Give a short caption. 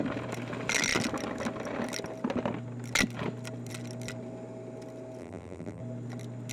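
Corded upright bagless vacuum cleaner running steadily on carpet, a constant motor hum with a faint whine.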